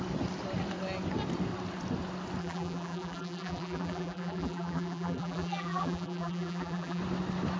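Motorboat engine idling with a steady low hum, wind buffeting the microphone over it.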